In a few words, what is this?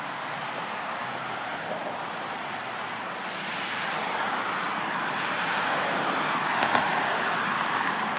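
traffic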